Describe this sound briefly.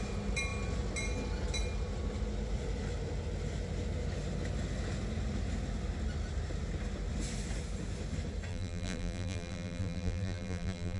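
Railroad cars rolling past close by.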